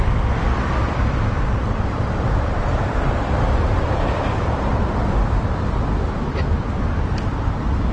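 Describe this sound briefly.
Continuous low rumble and rushing noise of riding a bicycle along city streets, at a steady level throughout.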